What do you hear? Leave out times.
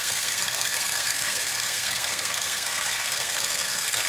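Bathtub faucet running steadily, a continuous even rush of water pouring into the tub.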